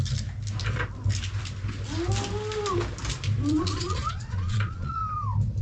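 An animal calling twice, each call a drawn-out sound that rises and then falls in pitch, over scattered faint clicks and taps.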